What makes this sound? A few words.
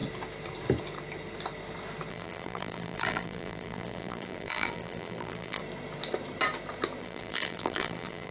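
cutlery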